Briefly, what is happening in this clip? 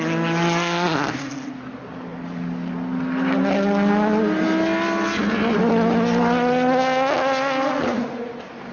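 Race cars accelerating hard past the track, engines climbing in pitch through the gears with a step down at each upshift, several times over.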